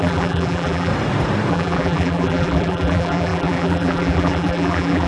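Steady rushing background noise with no clear events, with a faint steady hum joining about three seconds in.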